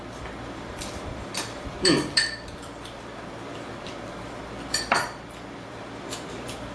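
A spoon clinking and scraping against a glass bowl of rice as it is stirred and scooped: scattered small clicks, with two louder short sounds about two and five seconds in.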